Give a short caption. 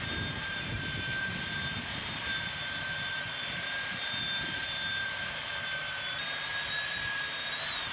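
Porter-Cable biscuit joiner's electric motor running with a steady high whine while it cuts slots in lumber.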